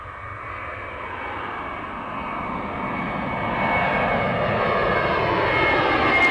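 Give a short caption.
Airbus A320 jet engines at take-off power as the airliner climbs out, growing steadily louder as it approaches, with a steady high whine over the rumble.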